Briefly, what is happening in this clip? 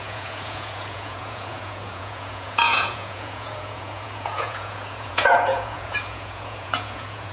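A steel spatula and a steel bowl clink and scrape against an aluminium kadai of curry, about six separate clanks over a steady hiss.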